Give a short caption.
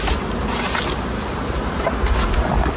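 Honeybees buzzing faintly around an opened hive.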